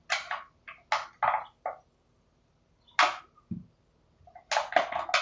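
Short scrapes and crinkles of thin aluminium shims cut from drink cans being worked loose from between the piston's lip seal and the bore of a 4L60E reverse input drum. A few separate ones come first, then a quick cluster near the end.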